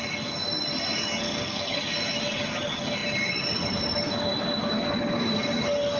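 Indian Railways express train arriving alongside the platform behind a WAP-7 electric locomotive: a loud steady rumble of the locomotive and coaches rolling past, with a high, steady squeal from the wheels and brakes.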